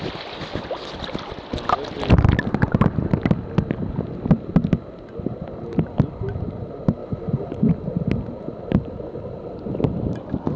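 A hooked steelhead splashing at the river's surface, then muffled sloshing with many irregular knocks from about two and a half seconds in as the microphone dips into the water.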